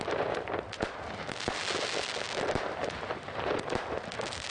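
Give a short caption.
Bonfireworks 'Weeping Willows' firework cake firing shot after shot: many sharp launch and burst bangs at irregular intervals.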